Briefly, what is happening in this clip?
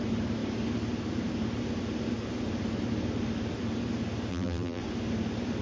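Steady electric hum with a hiss of moving air from a running fan, unchanging throughout.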